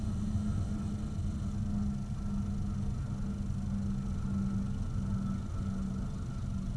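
Steady low electrical hum with a held buzzing tone, the trail camera's own recording noise.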